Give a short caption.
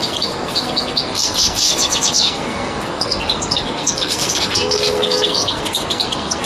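Goldfinches twittering: many rapid, high chirps and short trills in repeated bursts throughout, over a faint steady background hiss.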